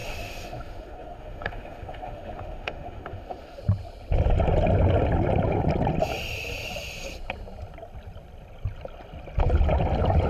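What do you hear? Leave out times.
Scuba divers' exhaled bubbles heard underwater through a camera housing.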